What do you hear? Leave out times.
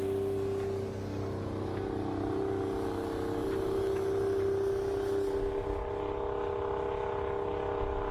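Big farm tractor engine running steadily under load while pulling a plow, a loud drone whose pitch drifts slightly up and down.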